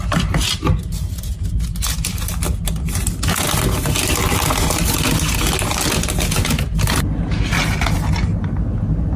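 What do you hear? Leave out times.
Close handling of packaging: a card tablet box, a blister pack and a plastic treat pouch.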